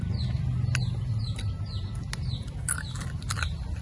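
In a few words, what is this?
bird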